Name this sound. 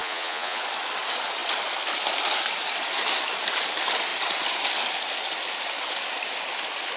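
running water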